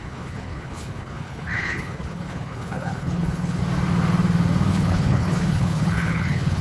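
A low, steady rumble that swells louder from about two and a half seconds in, with two short bird calls, one about one and a half seconds in and one near the end.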